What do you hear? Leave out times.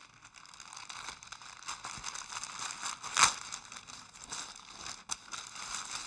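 White wrapping paper rustling and crinkling as it is unfolded by hand from a framed painting.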